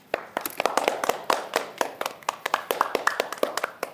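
A small group of people clapping by hand, in quick, uneven claps that start just after the beginning and thin out near the end, with voices faintly underneath.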